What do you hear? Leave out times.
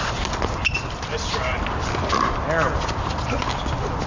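Outdoor small-ball handball rally: the hard rubber ball slapping off concrete walls and the players' gloved hands in a run of sharp, irregular smacks, with scuffing footsteps on the court, over a steady low background noise.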